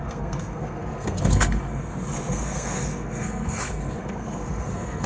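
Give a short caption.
Long-haired golden Syrian hamster running in a clear plastic exercise wheel.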